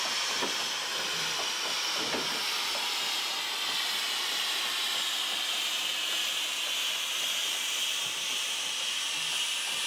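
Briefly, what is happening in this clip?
Heisler No. 6 geared steam locomotive standing with steam venting in a loud, steady hiss.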